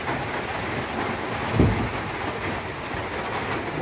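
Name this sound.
ambience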